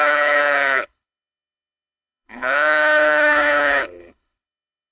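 Sheep bleating: two long baas with silence between them, the second a little longer than the first and trailing off at its end.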